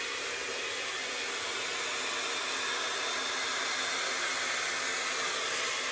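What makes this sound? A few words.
hair dryer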